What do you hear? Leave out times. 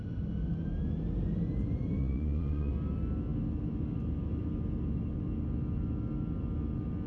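Airbus A320 jet engines spooling up to takeoff thrust, heard from inside the cabin.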